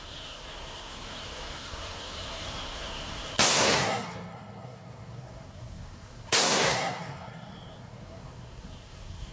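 Two rifle shots from a Bushmaster AR-15, about three seconds apart, each a sharp crack with a tail of about a second that dies away.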